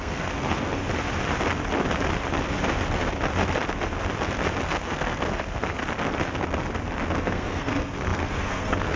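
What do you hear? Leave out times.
Heavy wind rush over a helmet-mounted camera at riding speed, with an off-road vehicle's engine running steadily underneath.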